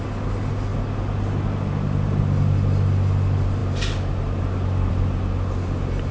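Steady low machine hum, swelling a little in the middle, with one short hiss about three and a half seconds in.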